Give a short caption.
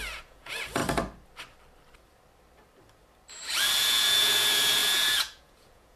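Cordless drill with a Vix self-centering bit boring pilot holes through a drawer slide's mounting holes into wood, in short runs.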